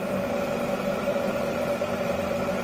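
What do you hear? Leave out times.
Steady machine hum with several constant tones, unchanging throughout.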